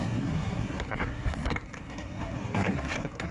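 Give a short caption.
Steady low noise of a small Mongoose kids' bike's tyres rolling on asphalt, with wind on the microphone.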